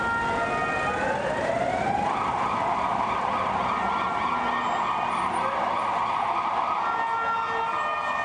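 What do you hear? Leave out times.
Several police car sirens sounding at once, their pitches overlapping.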